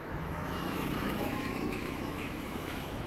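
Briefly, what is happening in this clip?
Road traffic on a town street: cars and motorbikes passing.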